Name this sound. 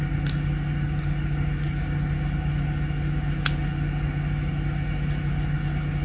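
lock pick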